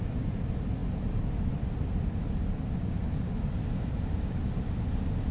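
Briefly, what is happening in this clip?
Ocean surf on a rocky shore: a steady low roar with no single wave crash standing out.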